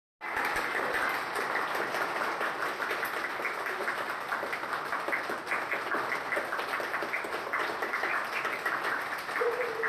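A group of people clapping their hands continuously together, many claps overlapping in a dense, steady patter. It starts about half a second in and cuts off suddenly.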